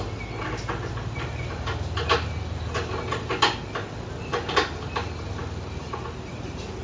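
Scattered light clicks and knocks of metal parts being handled and fitted on a mini bike's front end, with three sharper clicks about two, three and a half and four and a half seconds in, over a steady low hum.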